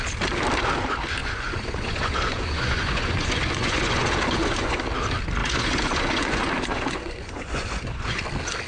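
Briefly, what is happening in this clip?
Wind buffeting a GoPro's microphone over the rumble and rattle of an enduro mountain bike running fast down a bumpy dirt trail.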